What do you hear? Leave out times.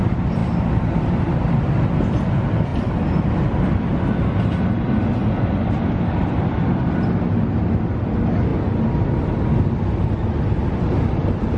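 Passenger train of InterCity coaches hauled by a MÁV class 431 (V43) electric locomotive rolling past at close range, a steady rumble with wheels clattering over the rail joints.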